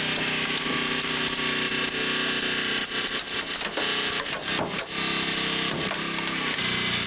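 Hydraulic rescue cutter (Jaws of Life) shearing through a car's steel roof pillar: the metal creaks and gives way in a run of sharp cracks and snaps around the middle, over a steady motor drone.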